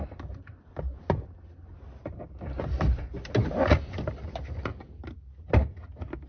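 Scattered plastic clicks and scraping as a flat-blade screwdriver pushes in the plastic retaining clips of a truck's OBD2 port to release it from the kick panel, with one sharp click about five and a half seconds in.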